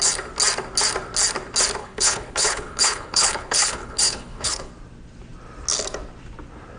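Hand socket ratchet tightening a headlight clamp bolt: a quick, even run of ratcheting strokes, about two and a half a second, each a short burst of pawl clicks, then two slower single strokes near the end.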